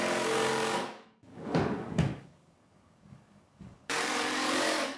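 Cordless drill driving screws in two runs of about a second and a half each, the motor winding down at the end of each run, with two knocks in between.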